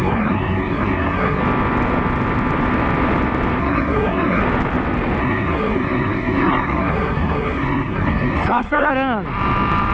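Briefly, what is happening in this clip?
Honda CB600F Hornet's inline-four engine with an Atalla 4x1 exhaust running steadily at highway speed, under heavy wind noise.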